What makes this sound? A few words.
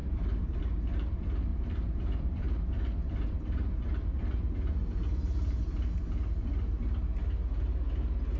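diesel engine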